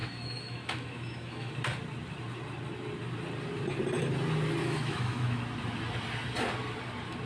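A steady low hum with a few sharp light clicks and taps from small tools being handled on a bench, and a short bit of handling noise about three and a half seconds in as a pen-style soldering iron is picked up.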